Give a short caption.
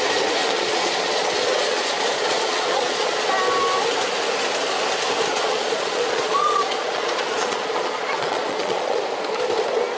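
Ride-on miniature railway train running along its track: a steady rolling noise of wheels on rails, heard from aboard one of its passenger cars.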